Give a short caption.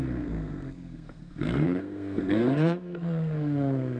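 Audi A4 2.0T TFSI turbocharged four-cylinder through a JHM 3-inch performance exhaust, revved from idle in a series of quick throttle blips, some single and some in pairs. Each blip rises fast and falls back more slowly. After a lull near idle.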